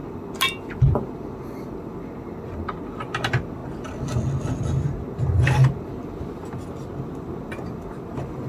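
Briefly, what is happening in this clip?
Scattered clicks and knocks as an ASUS Dual RTX 3060 graphics card and its metal bracket are fitted into an Aorus Gaming Box eGPU enclosure.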